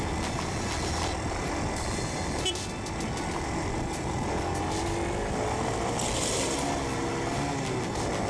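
Motorcycle engine running under way, its pitch rising and falling a little, with heavy wind rumble on the handlebar-mounted microphone.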